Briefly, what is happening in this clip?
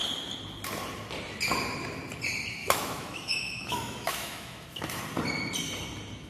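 Badminton doubles rally.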